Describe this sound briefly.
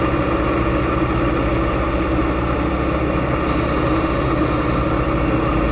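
Z-37A Čmelák's nine-cylinder radial engine and propeller running at a steady drone in low-level flight, heard inside the cockpit together with the rush of airflow.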